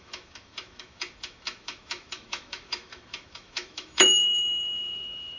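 Dash Mini Toaster Oven's mechanical timer ticking rapidly and evenly. About three and a half seconds in, the timer knob is forced to off and the timer's bell dings once, ringing on and fading slowly.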